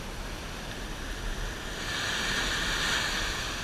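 Small surf washing up a sandy beach: a steady hiss that swells about halfway through as a wave runs up the sand.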